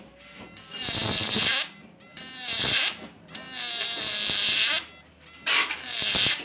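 High-voltage arcing from a 12-transistor analog electric-fishing inverter, its output lead struck against a metal plate: about five bursts of hissing, crackling sparks, each half a second to a second long, with a buzzing whine that slides down in pitch as the arc draws.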